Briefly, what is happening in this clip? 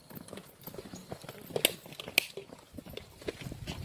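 Footsteps of people walking along a path, an irregular run of short steps and clicks.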